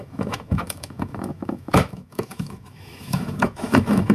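Fingers tapping and scraping on a cardboard wine advent calendar and prying a perforated door open, with one sharp click about two seconds in and a quick run of crackling taps near the end as the door tears free.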